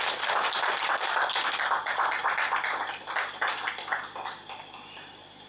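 Audience applauding, the separate claps of a small crowd distinct, thinning out and dying away about four and a half seconds in.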